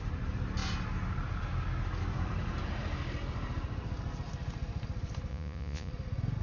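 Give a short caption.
A knife scraping scales off a fish and knocking on a wooden chopping block, heard as scattered sharp clicks and scrapes over a steady low rumble.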